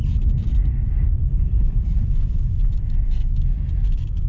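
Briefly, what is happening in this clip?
In-cabin sound of a Volkswagen T-Cross 200 TSI (1.0-litre turbo three-cylinder, automatic) being driven on town streets: a steady low rumble of engine and tyre noise, with scattered light clicks and knocks.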